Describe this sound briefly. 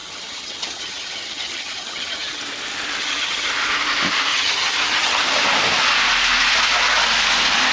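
Steady hiss of wet snow and slush in a snowbound street, with scattered faint ticks.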